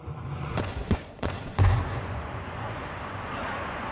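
A football being struck four times in quick succession, about three thuds a second, each louder than the last, followed by a steady low hum.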